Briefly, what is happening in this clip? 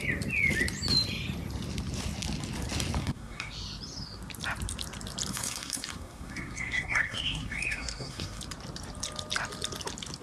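Scattered sharp clicks and a few short, high chirps over quiet background noise.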